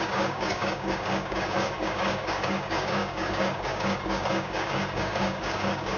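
Small electric Mini Jaguar sewing machine running steadily, its needle stitching in an even, fast rhythm as a hem is sewn.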